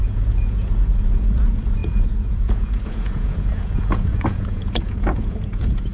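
Low, steady rumble and hum of a slow-moving vehicle rolling along a brick-paved path, with a few short sharp clicks or rattles in the second half.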